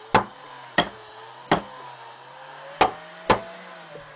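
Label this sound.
tool strikes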